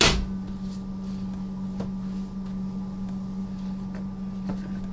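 Glass loaf pan set down on a smooth-top electric stove: a sharp double knock with a short ring just after the start, then a few faint taps, over a steady low hum.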